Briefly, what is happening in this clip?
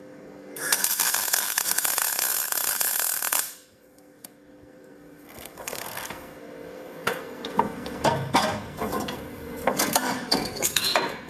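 Welder tack-welding a rusty steel rectangular-tube brace onto an old truck cab.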